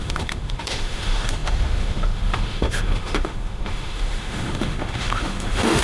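Wire-mesh live trap with a raccoon inside being handled through leafy undergrowth: scattered sharp clicks and clinks of the wire cage and rustling leaves over a steady low rumble, with a loud rustling burst near the end.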